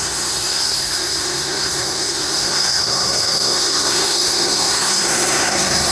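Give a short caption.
Esky Belt CP 450-size electric RC helicopter flying low with Align carbon main blades: a steady high motor-and-gear whine over the rotor hum.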